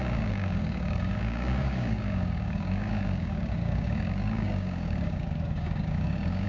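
Diesel engine of a small crawler bulldozer running under load as it tows a second dozer out of deep mud by a cable, its note wavering up and down about once a second.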